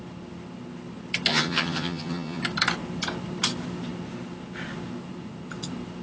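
Typing on a computer keyboard: a quick run of keystrokes starting about one and a half seconds in, then a few scattered key presses, over a low steady hum.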